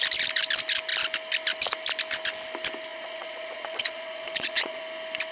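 Soldering iron tip and solder wire working at a pad on a circuit board: a quick run of sharp clicks and crackles for about the first three seconds, then a few scattered clicks. A faint steady tone sits underneath.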